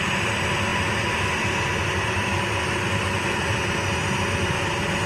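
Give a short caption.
The two TF34 turbofan engines of an A-10C Thunderbolt II running on the ground: steady jet noise with a high whine.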